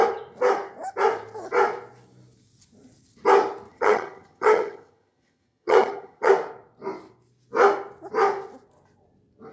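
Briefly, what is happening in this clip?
Dog barking in quick runs of three to five barks with short pauses between.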